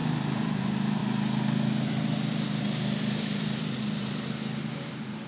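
Riding lawn mower's engine running at a steady pitch, growing fainter as the mower drives away.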